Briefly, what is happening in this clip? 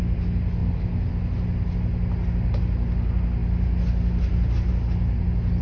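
Shaving brush being worked over soap lather on the face, a soft continuous swishing while water is worked into a lather that is still a bit pasty, over a steady low hum.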